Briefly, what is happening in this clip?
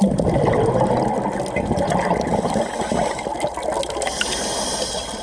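Scuba diving heard underwater: the regulator's breathing and exhaled bubbles gurgling, surging and easing.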